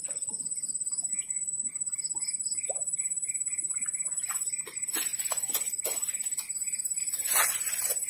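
Swamp ambience: a steady high-pitched insect whine and, in the middle, a run of short repeated chirps. Near the end come rustling and splashing as a small fish is pulled from the water on the rod.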